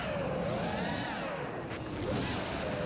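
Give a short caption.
FPV quadcopter's electric motors and propellers whining.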